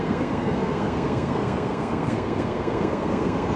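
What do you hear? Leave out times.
E353 series electric limited-express train running alongside the platform.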